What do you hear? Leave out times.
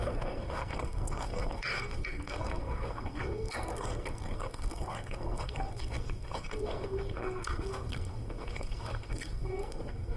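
Close-miked chewing and biting of shredded chicken salad with sliced raw onion: wet mouth clicks and crunches, irregular throughout.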